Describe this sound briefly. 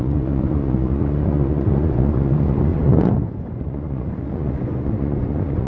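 TVS Jupiter scooter's single-cylinder engine accelerating, its note climbing slowly as the scooter picks up speed.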